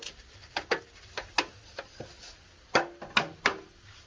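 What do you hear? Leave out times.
Metal loaf tins, bowls and utensils being handled on a table: scattered knocks and clinks throughout, over a steady low rumble.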